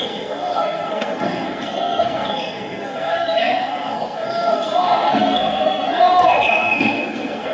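No-sting dodgeballs smacking and bouncing on a hardwood gym floor now and then, over players' voices calling across the court in a gymnasium.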